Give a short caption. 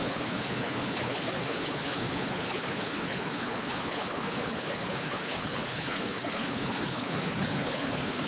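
Large industrial textile machine running: a loud, steady mechanical din that does not change.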